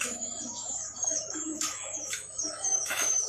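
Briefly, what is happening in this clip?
Close-up mouth sounds of fried chicken and rice being eaten by hand.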